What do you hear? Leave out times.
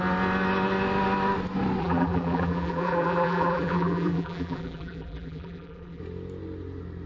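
Yamaha motorcycle at steady highway speed: heavy wind rush over the helmet-camera microphone, with the engine holding one steady note and a few brief whooshes.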